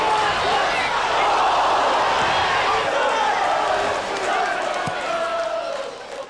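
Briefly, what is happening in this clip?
Football stadium crowd: many voices shouting and chanting together over the match.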